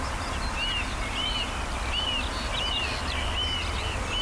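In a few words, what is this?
train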